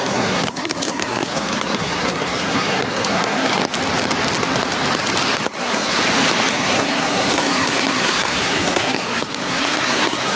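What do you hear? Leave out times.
Heavy rain.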